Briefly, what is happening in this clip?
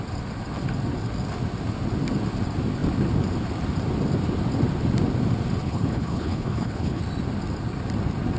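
Wind rushing over a handlebar-mounted GoPro Hero 2 on a moving bicycle.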